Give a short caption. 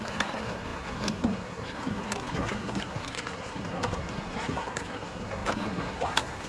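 Water lapping against the hull of a small outrigger boat drifting on choppy water, with wind on the microphone and scattered light clicks and knocks.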